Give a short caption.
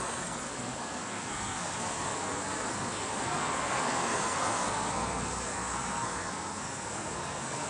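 Road traffic passing: tyre and engine noise of several vehicles rising and fading one after another.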